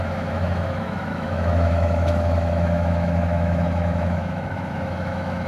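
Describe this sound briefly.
Rice combine harvester's diesel engine working hard under load, swelling and easing in about six surges as the machine strains to pull free of deep, sticky mud.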